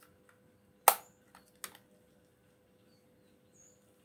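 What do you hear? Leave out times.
Handling clicks and knocks of a spring airsoft Tec-9-style SMG, plastic and metal parts clicking as it is worked.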